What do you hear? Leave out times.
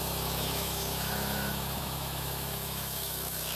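Homemade stump grinder, a 13 hp Honda GX390 single-cylinder engine driving a toothed Blueshark cutting wheel, running steadily while the teeth chew into a birch stump, with wood chips spraying.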